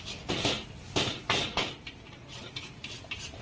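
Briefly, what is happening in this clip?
Metal spatula striking and scraping a wok in quick irregular runs of clangs while fried rice is stir-fried, over a steady low rumble.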